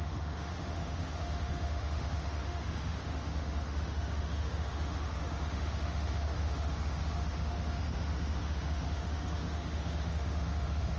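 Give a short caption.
Diesel freight locomotive approaching slowly, its engine rumbling steadily and growing gradually louder, with a steady whine over the rumble.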